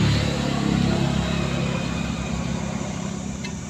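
A road vehicle's engine running past, loudest about the first second in and slowly fading over the next few seconds.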